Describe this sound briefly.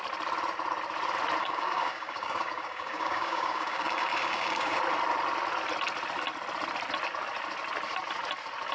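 BMW R100GS Paris-Dakar's air-cooled flat-twin engine running steadily.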